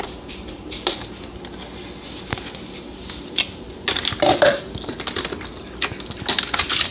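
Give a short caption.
Hands squishing and mixing a soft food mixture in a thin clear plastic container.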